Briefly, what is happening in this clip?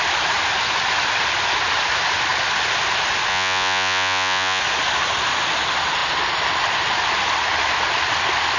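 Creek floodwater running over a low-water road crossing and spilling down a muddy bank in a small cascade, a steady, even rush and splash. The creek is still overtopping the road after heavy rain.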